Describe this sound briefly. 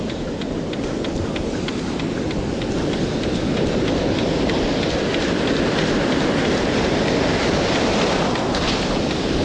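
Wind buffeting a body-mounted camera's microphone over the steady wash of ocean surf.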